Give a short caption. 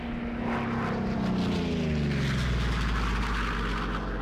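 Single-engine propeller aircraft making a low pass.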